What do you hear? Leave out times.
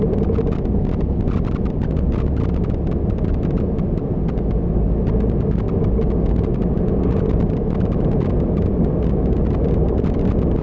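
Bus engine running and tyres on the road as the bus drives at a steady pace, a continuous, even sound concentrated in the low end.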